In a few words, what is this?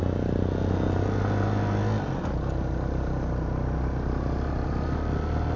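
motorcycle engine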